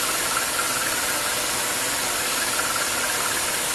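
Vertical milling machine running steadily as its end mill cuts a quarter-inch-deep undercut into annealed 4140 steel, a constant machining noise with a faint high tone over a hiss.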